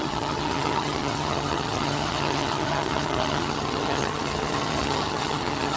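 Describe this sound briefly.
Small crawler bulldozer's diesel engine running steadily while it pushes earth, with its steel tracks clattering and an occasional sharper clank.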